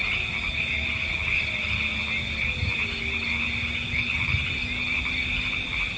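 A steady chorus of frogs trilling at a pond at night. Faint lower tones run underneath, one of them sliding down in pitch a few seconds in.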